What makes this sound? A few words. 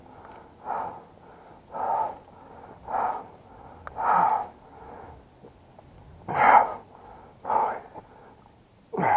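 breathing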